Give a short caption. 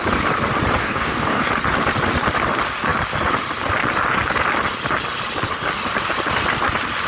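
A moving vehicle running, heard from close by, a steady noisy rumble broken by irregular knocks and rattles.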